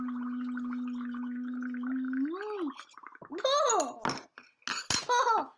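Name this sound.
straw bubbling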